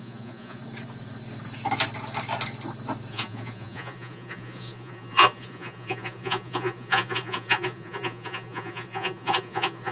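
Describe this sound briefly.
Rapid light metallic clicking as a drill press's drill chuck is turned by hand around a bit.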